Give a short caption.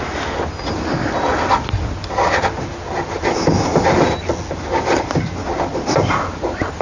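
Hands turning and working the ignition switch and its retaining ring in an old Chevrolet truck's dash: irregular small clicks, scrapes and rubbing of metal and plastic.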